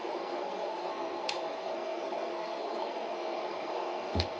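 Steady machine hum with a faint hiss, as of a room fan, and two light clicks of a spoon against a lacquered bowl, about one and a half seconds in and again near the end.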